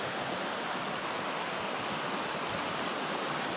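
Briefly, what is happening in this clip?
Shallow rocky stream rushing steadily over stones in small rapids.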